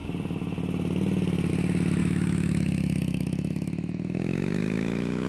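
Harley-Davidson Sportster 1200 Custom's 1200cc Evolution V-twin running with a pulsing beat, then revving up with a rising pitch near the end.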